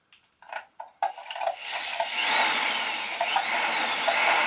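230-watt electric flexshaft grinder motor starting up about a second in and running free, its whine gliding up and down as the foot pedal varies the speed. A few light handling clicks come before it starts.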